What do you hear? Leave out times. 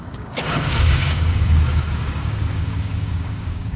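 Keys jangling with a few clicks.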